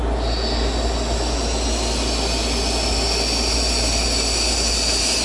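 Long drag on a box-mod vape: a steady airy hiss with a faint whistle as air is drawn through the atomizer, lasting about five seconds and cutting off suddenly near the end.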